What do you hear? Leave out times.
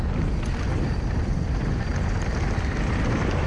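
Wind buffeting the camera microphone on a downhill mountain bike at speed, with the tyres rolling over dry, stony dirt.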